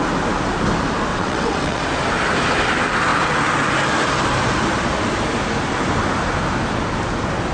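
Street traffic noise from cars going by on a busy city road. A motor scooter passes close about three seconds in, making the loudest swell of the stretch.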